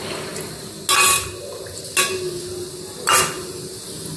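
A metal fork clinks against a stainless steel bowl while it stirs boiled noodles in cold water. There are three sharp clinks about a second apart, each with a brief ring.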